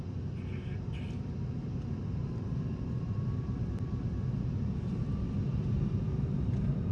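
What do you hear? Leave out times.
Airbus A330's Rolls-Royce Trent 700 jet engines heard from inside the cabin, spooling up to takeoff power.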